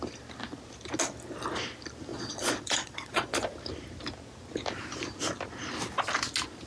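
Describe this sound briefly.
Bubble Yum original bubble gum being chewed close to the microphone: quiet, irregular wet clicks and smacks of the mouth working fresh pieces of gum.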